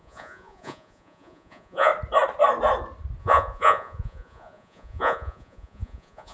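A dog barking faintly: a quick run of short barks starting about one and a half seconds in, then a single bark near the end.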